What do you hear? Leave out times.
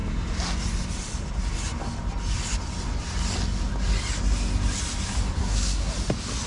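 Irregular rustling and rubbing noises over a constant low rumble.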